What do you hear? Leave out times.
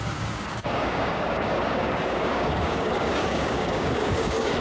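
Seibu 30000 series electric train. First its traction motors whine with steady tones as it pulls away from the platform.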